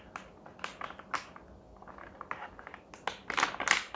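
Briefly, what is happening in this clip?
Plastic pouch crinkling as it is handled and pulled open, a string of sharp crackles and rustles.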